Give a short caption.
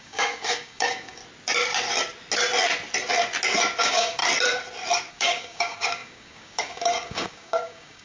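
A metal spoon scraping and knocking inside a tin can, digging out condensed cream of celery soup into a bowl: clusters of scrapes and clinks with short pauses, some strokes leaving the can ringing.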